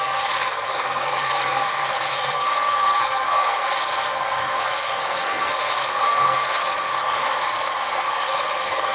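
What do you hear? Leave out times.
Film projector running, a steady mechanical rasping noise with a few constant tones.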